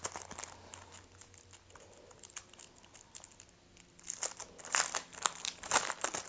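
Paper sticker sheets and their clear plastic sleeve rustling and crinkling as they are handled, sparse through the middle and busier near the end.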